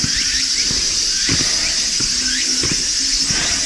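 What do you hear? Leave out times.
Footsteps of someone walking on a mountain road.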